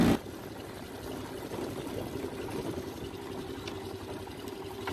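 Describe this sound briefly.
Keeway 250 ATV engine running under way, heard from the handlebars, its note rising and falling as the throttle is opened and eased off.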